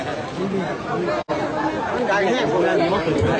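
Background chatter: several people talking at once, off-mic, growing louder in the second half.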